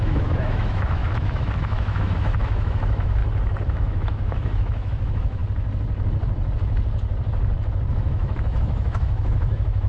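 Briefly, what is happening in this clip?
Motorcycle engine running steadily on the move, with wind rushing over the microphone.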